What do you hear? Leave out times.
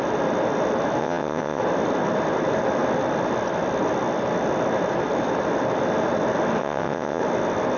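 Steady road and tyre noise inside a car's cabin while it cruises along a highway.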